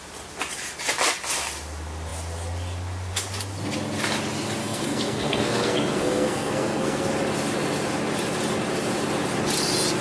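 Océ VarioPrint copier going through its power-on startup tests. A few clicks come first, then a low hum starts about one and a half seconds in. At about four seconds its motors start up and run with a steady whir.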